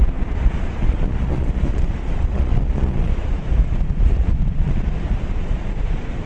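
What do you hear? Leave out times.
Torrential typhoon rain pouring down as a steady loud rush, with a low rumble of gusting wind on the microphone.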